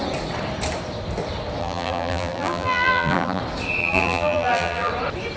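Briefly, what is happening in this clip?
Hoofbeats of several polo ponies galloping on the arena's dirt footing, with voices calling out a few times in short bursts.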